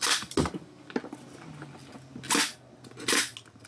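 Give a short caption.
Cordless Ryobi AirStrike 23-gauge pin nailer firing headless pin nails into shiplap boards.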